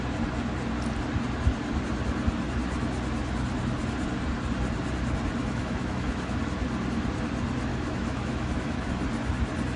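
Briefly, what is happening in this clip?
Faber-Castell colour pencil shading on sketchbook paper, a faint scratching with a few small ticks, over a steady low background hum.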